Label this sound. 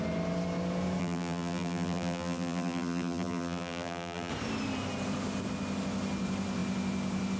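boat engine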